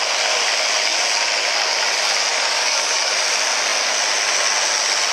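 An altered farm pulling tractor's diesel engine running flat out under heavy load as it drags the weight-transfer sled: a loud, steady, harsh roar.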